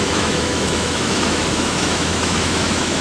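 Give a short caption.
Steady background noise of a factory assembly hall.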